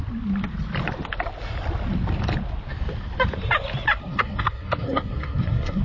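Wind rumbling on the microphone over choppy open water, with a man laughing loudly in a string of short bursts about halfway through.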